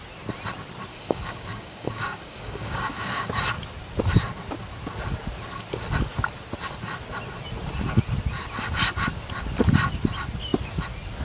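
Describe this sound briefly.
A hiker breathing hard in repeated panting breaths while walking. Footsteps and small sharp clicks of gear on a dirt trail sound throughout, with occasional low thumps on the body-worn microphone.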